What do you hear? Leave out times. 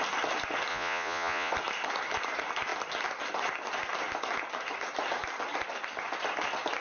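Audience applauding loudly after a poem ends.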